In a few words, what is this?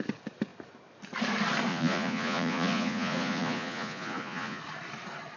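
pouring water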